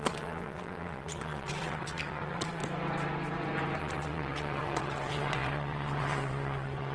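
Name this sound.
machine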